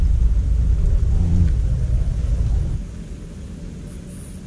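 Low rumbling noise on the microphone that drops off abruptly about three seconds in, leaving a quieter steady outdoor background.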